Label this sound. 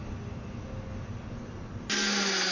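drill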